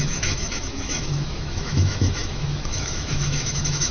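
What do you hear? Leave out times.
Stick of charcoal scratching across drawing paper in repeated short strokes, darkening an outline.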